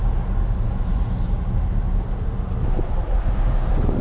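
Steady low rumble of wind and road noise inside a Rolls-Royce's cabin as it drives with the windows open.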